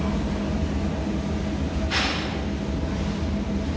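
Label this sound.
engine room machinery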